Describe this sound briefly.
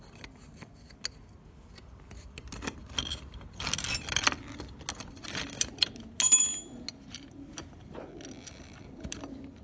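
Metal clicks and clinks of a steel spanner working the tight pipe nuts on the brass fittings of a three-trumpet air horn, with the horn parts being handled.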